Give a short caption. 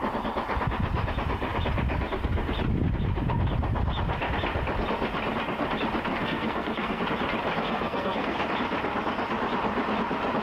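BR Standard Class 4MT 2-6-4 tank steam locomotive working a passenger train past, with steam hiss, giving way to the steady rumble and clickety-clack of the coaches' wheels on the track.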